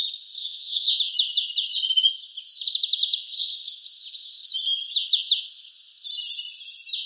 sound of a winter forest in Scotland, birds tress nature sounds
birds, ambient, nature, forest, birdsong, background, ambience, bird, field-recording